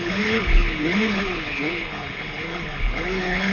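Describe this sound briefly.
KTM 85 two-stroke motocross bike ridden hard, heard from the rider's helmet: the engine revs up and falls back again and again as it is worked through the turns and straights, with wind rushing over the microphone and low thumps from the ground.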